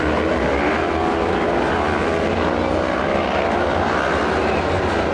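Several 500 cc kart cross (sprint car) engines racing together, a dense, steady engine din whose pitch keeps rising and falling as the cars accelerate and back off.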